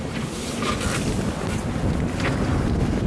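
Storm wind of 25 to 35 knots buffeting the microphone on a small sailboat's deck, a steady rumbling rush over the sea, with a few brief sharp clicks.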